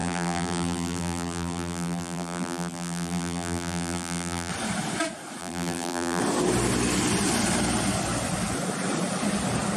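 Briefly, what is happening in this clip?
Road traffic: an intercity bus and other vehicles passing at a highway bend, a steady engine drone with tyre noise.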